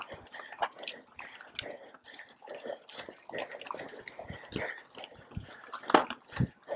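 Mountain bike rolling over rough dirt and gravel, making an irregular run of crunches, clicks and knocks from the tyres and the rattling bike.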